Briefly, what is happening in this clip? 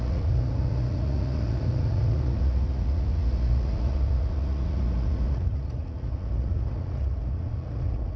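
Single-engine light aircraft's propeller engine heard from inside the cockpit, its pitch rising and falling with throttle changes on the approach.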